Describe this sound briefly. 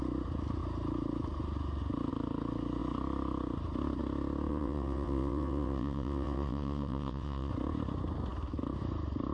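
Off-road vehicle engine running while riding a rough dirt trail, its note rising and falling with the throttle. Scattered knocks and rattles come from the bumpy ground.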